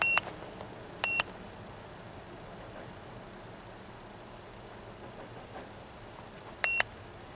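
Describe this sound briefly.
Handheld Topdon OBD2 scan tool giving short, high key-press beeps as its buttons are pressed to move through the menus, about eight beeps spaced unevenly with near silence between.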